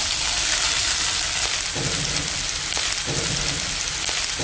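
Chopped garlic, ginger and green chilli sautéing in hot oil: a steady sizzling hiss with scattered small pops.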